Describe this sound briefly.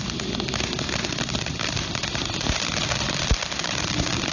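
Ground fountain firework spraying sparks with a continuous hiss and dense crackling.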